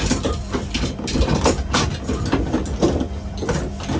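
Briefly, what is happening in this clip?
Irregular clicks, knocks and rattles of plumbing fittings and hand tools being handled.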